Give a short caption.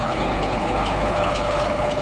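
Automatic tea-bag packing machine (thread-and-tag type) running: a steady mechanical clatter of many rapid ticks over a steady whine.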